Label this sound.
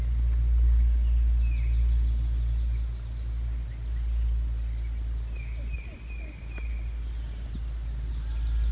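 turboprop aircraft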